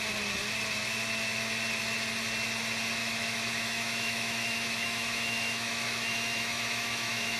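Countertop blender running loudly and steadily at full speed, puréeing whole tomatoes into a liquid salsa: a steady motor whine over a dense rushing noise.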